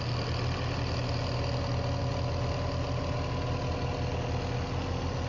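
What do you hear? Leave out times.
Yanmar mini excavator's diesel engine running steadily while it drives up the ramps onto a trailer deck.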